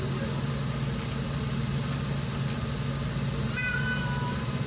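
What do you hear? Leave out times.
A steady low hum throughout.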